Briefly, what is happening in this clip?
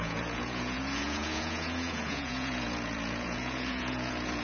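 Tractor diesel engine revving hard under load during a wheelie stunt, its pitch rising and falling.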